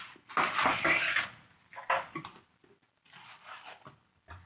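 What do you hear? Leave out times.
Packaging rustling and crinkling as a sheet of packing material and a small box are handled and pulled from a cardboard box.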